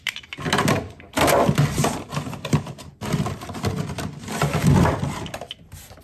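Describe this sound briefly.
Small, sparse plastic clicks as the parts of a transforming toy ambulance are folded and snapped into place by hand.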